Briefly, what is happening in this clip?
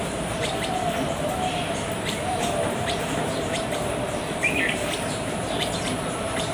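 House sparrows chirping sporadically in short, scattered notes.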